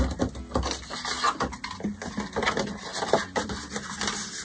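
Paper and an empty plastic bottle being handled on a tabletop: soft rustling, scraping and light irregular taps as glued paper is lifted and wrapped around the bottle.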